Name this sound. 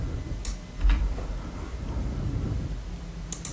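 computer mouse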